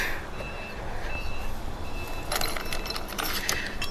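Bolts in a plastic hardware bag and steel L-brackets clinking as they are handled, in a cluster of short metallic clinks about two and a half seconds in and a few more near the end, over steady background noise with faint, short, high beeps.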